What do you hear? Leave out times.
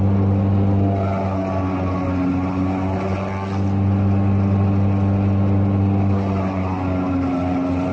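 Heavy diesel engine running steadily.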